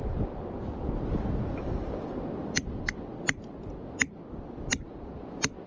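Hammer striking a steel chisel held against a rock: six sharp taps, the first about two and a half seconds in, then roughly one every two-thirds of a second. Steady wind buffeting the microphone underneath.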